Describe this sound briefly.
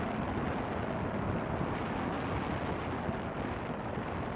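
Steady rush of wind on the microphone from a moving motorcycle, with the engine running steadily underneath.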